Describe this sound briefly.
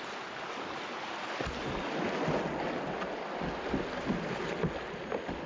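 Shallow river riffle rushing and splashing around a kayak's plastic hull.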